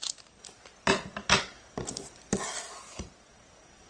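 Scissors cutting open a shiny foil Pokémon booster pack: two sharp snips about a second in, another shortly after, then a longer crinkling cut through the wrapper.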